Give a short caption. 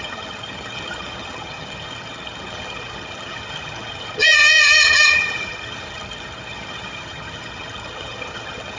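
Eurasian eagle owl calling.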